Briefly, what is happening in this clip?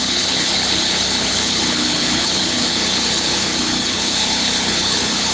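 Band sawmill running steadily as its blade cuts lengthwise through a large log: a continuous motor drone with a high whine over it.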